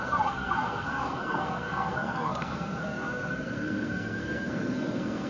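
Emergency-vehicle siren in a fast yelp of rapid up-and-down sweeps, changing about two seconds in to a slower wail that rises and then falls, over a low traffic rumble.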